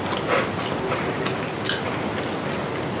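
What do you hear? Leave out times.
A person chewing a crunchy snack, a few faint, scattered crunches.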